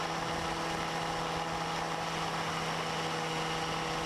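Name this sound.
kart engine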